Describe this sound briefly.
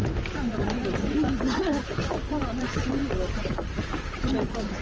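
Indistinct conversation among a group of people walking together, too unclear to make out words, over a steady low rumble on the microphone.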